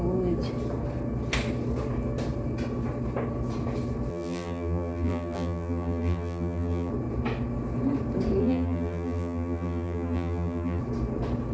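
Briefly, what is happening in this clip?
Steady drone of laundry-room machines running, an even mechanical rumble with a constant electrical hum, broken by a few sharp knocks.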